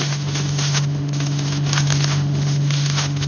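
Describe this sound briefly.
Aluminium foil wrapper crinkling and crackling irregularly as it is handled and peeled back from food, over a steady low hum.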